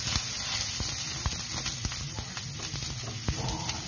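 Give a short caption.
Minced garlic sizzling in hot cooking oil in a nonstick frying pan, being sautéed and stirred with a silicone spatula that scrapes lightly across the pan. A steady low hum runs underneath.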